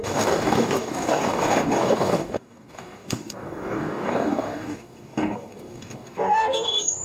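Charcoal poured from a paper bag into an offset smoker's steel firebox, clattering for about two and a half seconds. Then a handheld propane torch hisses as it lights the charcoal.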